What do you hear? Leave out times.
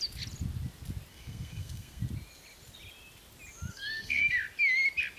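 Several birds chirping and calling in open scrubland.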